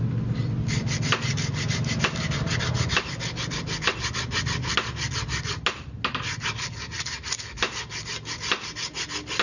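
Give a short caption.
Wooden axe handle being sanded by hand.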